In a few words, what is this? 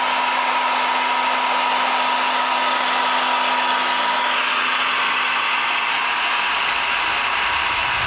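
hair dryer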